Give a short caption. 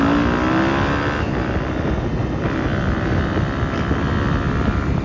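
Dirt bike engine revving hard on the move, its pitch climbing and dropping again and again, with a few brief dips in between.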